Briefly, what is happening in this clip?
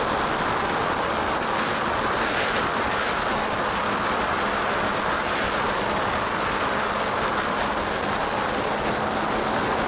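Skyhunter RC plane's electric motor and pusher propeller running steadily in flight, heard through the onboard camera: a constant rushing drone with a high whine that wavers slightly in pitch.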